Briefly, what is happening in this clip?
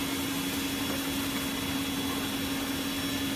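Woodmaster 1.7 m double-end cut-off saw running steadily with its blades spinning, a constant hum and whine.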